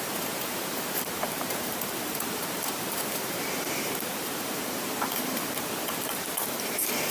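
Small scissors snipping through card, heard as faint, scattered clicks that come more often in the last few seconds.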